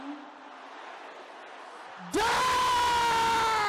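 A congregation shouting a prayer together, heard as a crowd roar. About two seconds in, one loud yell is held for nearly two seconds, falling slightly in pitch, and is the loudest sound.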